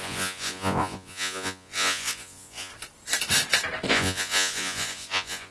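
Parts of a casting mould handled and fitted together by hand on an acrylic base plate: faint, irregular scraping and rubbing with small clicks and knocks.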